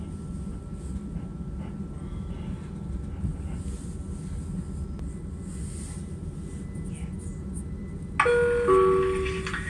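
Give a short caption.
Cabin sound of a Southeastern electric train running: a steady low rumble.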